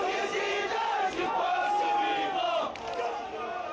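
Crowd of men chanting a Kashmiri noha lament together in loud, massed voices, with one voice holding a long note through the middle.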